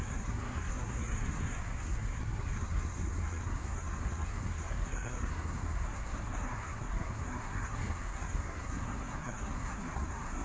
Traffic Sound, Environmental sounds, Binaural recordings, Zoom H4n+ Soundman OKM II ( SoundMap20140117- 8)